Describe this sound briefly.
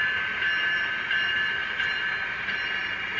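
Model hopper train rolling past on the layout track, its wheels giving a steady rolling rush.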